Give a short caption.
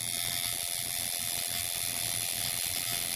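Coil tattoo machine buzzing steadily as it runs needles into the skin.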